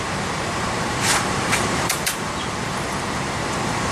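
Steady low rumble of road traffic, with a few light clicks near the middle.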